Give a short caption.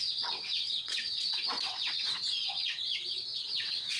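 Chickens clucking, with a steady mass of many short, high chirps and scattered short knocks.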